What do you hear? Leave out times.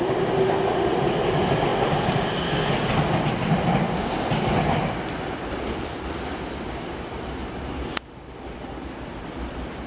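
Electric train pulling out of the station: its motors give several rising whines over the rumble and clatter of the wheels.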